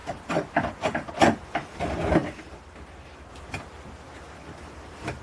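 A hand scraping and picking at the rotted-away end of a wooden boat's steamed rib in the bilge: scratchy rubbing and small knocks of loose wood, busiest in the first couple of seconds, then a few isolated ticks.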